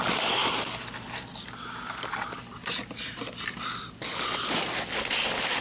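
Rustling and scraping of a plastic-windowed cardboard box being handled, with irregular clicks and knocks. Louder bursts come just after the start and again in the last couple of seconds.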